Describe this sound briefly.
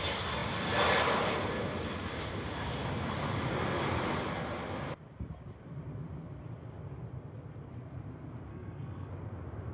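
An Airbus A330-300's General Electric CF6 turbofans at takeoff thrust as the jet rolls down the runway.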